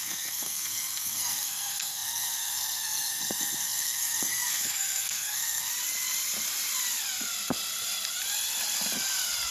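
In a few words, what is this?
toy motor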